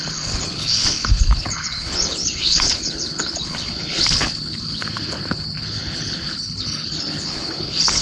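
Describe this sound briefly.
Steady high-pitched insect drone over the river.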